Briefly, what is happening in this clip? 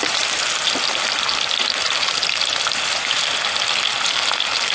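Cashew worms frying in hot oil in a pan: a steady sizzle with scattered small pops and crackles.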